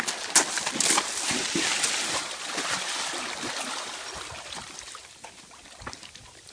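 Horse wading through shallow lake water, its hooves splashing irregularly. The splashing dies down for a couple of seconds past the middle and picks up again near the end.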